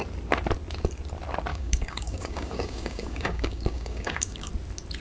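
Close-miked chewing of a mouthful of soft Korean cream bread, with many short mouth clicks throughout.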